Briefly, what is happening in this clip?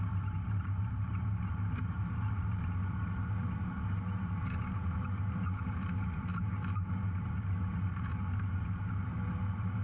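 Off-road vehicle engine running at a steady speed while under way on a trail, with a constant low engine note throughout.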